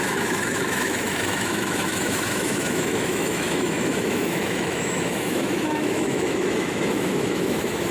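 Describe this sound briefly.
GE CC206 diesel-electric locomotive's engine running under power as it pulls a passenger train away and passes close by. Later the coaches roll past, their wheels clattering over the rail joints.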